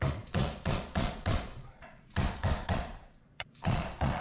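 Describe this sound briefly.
Hammer blows on a seal driver, driving a new grease seal into the hub of a 1956 Plymouth Savoy brake drum.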